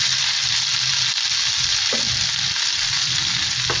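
Bathua cutlets sizzling steadily as they shallow-fry in oil, stirred with a wooden spatula in the pan, with two short scrapes or knocks of the spatula, about two seconds in and near the end, over a low hum.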